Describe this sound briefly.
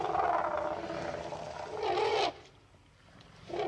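Loud wild animal calls during an African elephant's charge at a spotted hyena. They come in four bursts.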